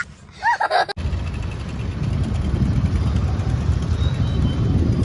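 A young child's brief laughing squeals, then an abrupt cut to a steady low rumble of street traffic.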